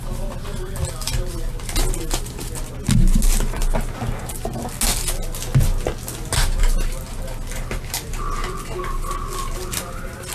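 Trading cards handled and sorted by hand, with four sharp taps a few seconds in as card stacks are knocked square and set down on the table. Faint wavering tones sound in the background near the end.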